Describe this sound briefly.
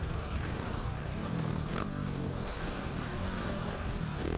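KTM 250 EXC two-stroke enduro motorcycle running hard, its pitch rising and falling with the throttle.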